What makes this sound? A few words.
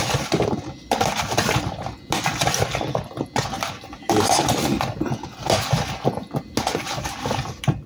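spoon stirring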